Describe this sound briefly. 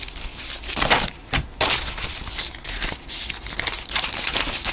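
Paper banknotes being handled and sorted by hand: irregular rustling and crinkling with quick flicks and snaps of the bills.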